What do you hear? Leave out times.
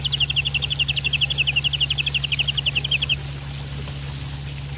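Juvenile white-rumped shama calling.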